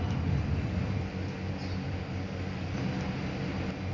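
The last syllable of a man's shouted drill command ends at the very start. It is followed by a steady, low outdoor rumble with no voices.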